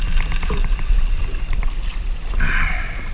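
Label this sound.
water lapping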